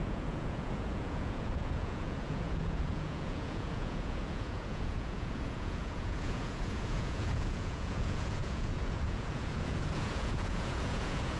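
Ocean surf breaking and washing over rocks and boulders: a continuous rush of water that swells louder a few times as waves break, most strongly around the middle and near the end.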